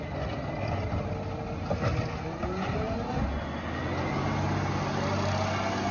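CNG Peterbilt 520 garbage truck with a McNeilus ZR side-loader body, its engine running and revving up and down. A whine over the engine rises in pitch about two and a half seconds in, then swells and falls again near the end.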